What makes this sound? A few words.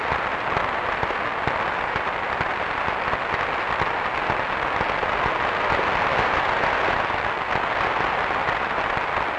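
crowd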